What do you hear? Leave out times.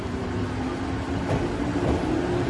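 Shinano Railway 115 series electric train pulling out of the station: the humming traction motors and rolling rumble grow louder as it gathers speed.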